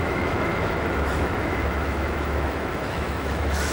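Low, steady rumble of a car running, with engine and road noise.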